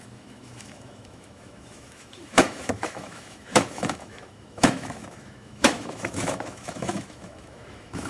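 A hand tool driven down into a cardboard box: four sharp, loud blows about a second apart, followed by several lighter knocks.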